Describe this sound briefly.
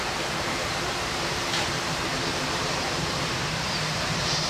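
Jet engines of an Airbus A320 airliner running as it rolls along the runway: a steady rush of noise over a low droning hum.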